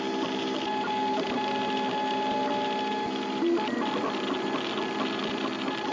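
Portabee 3D printer's stepper motors whining as the hot end moves back and forth filling in a honeycomb infill layer, the steady tones changing pitch with each move, with a short louder note a little before the middle.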